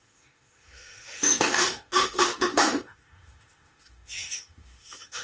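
Kitchen clatter of a plastic cutting board and hanging metal woks knocking together and against the tiled wall as the board is lifted off its hook. A quick run of five or six loud clanks, then a few lighter knocks.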